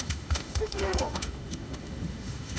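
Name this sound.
wind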